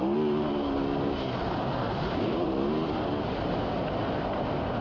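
Yamaha YZ450F's 450 cc single-cylinder four-stroke engine being ridden hard, the revs rising and falling twice as the throttle is worked, over a steady rush of noise.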